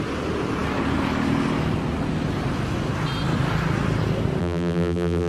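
Steady hum of a motor vehicle engine running with road noise, its pitch shifting slightly partway through, and a short high chirp about three seconds in.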